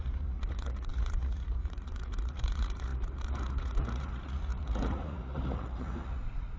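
Steady rumble and hiss of a car driving on a wet road, heard from inside the cabin through a dashcam's microphone.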